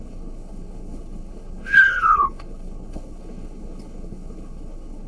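A person whistles one short falling note about one and a half seconds in, over a steady low background hum.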